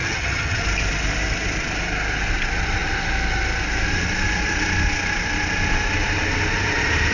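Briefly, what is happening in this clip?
Go-kart engine heard from the kart's own onboard camera at racing speed, its pitch rising and falling as the kart speeds up and slows through the corners, over a steady rush of wind and tyre noise.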